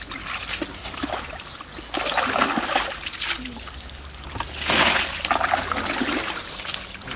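Muddy water sloshing and splashing as someone wades through a shallow mud pond and scoops and tips out water with a woven basket, in irregular bursts, the loudest about four and a half seconds in and another near the end.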